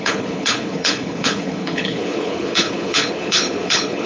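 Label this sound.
hammer and anvil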